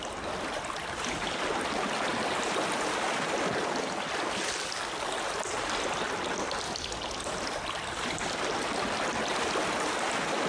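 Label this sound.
water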